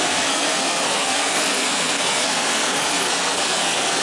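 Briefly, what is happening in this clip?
Cloud-forest waterfall cascading into a pool: a steady, even rush of falling water.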